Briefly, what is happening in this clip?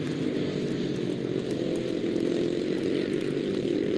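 Ice speedway motorcycles racing around the ice track, several engines overlapping, each rising and falling in pitch as the riders open up on the straights and back off into the turns.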